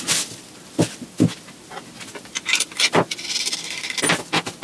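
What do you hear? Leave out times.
Handling noises on a workbench: a plastic bag crackling as it is spread out, with scattered knocks and clicks as wooden parts and a metal wrench are set down on it.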